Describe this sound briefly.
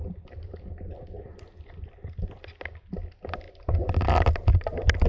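Underwater water noise on a diver's camera: water rushing and gurgling over the housing, with a low rumble and scattered sharp clicks.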